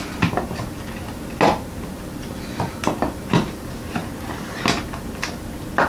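Scattered sharp clicks and taps of small computer parts being handled and fitted inside an opened 2011 Mac Mini, the loudest about one and a half seconds in, with a few more spread through.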